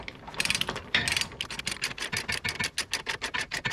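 A ratchet clicking in quick, even strokes, about six or seven clicks a second, as the winch is tightened down on the trailer.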